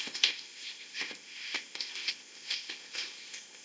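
A string of faint clicks and light scrapes from a Sony a6000 mirrorless camera body being fitted and turned onto a T-ring adapter in a telescope's focuser.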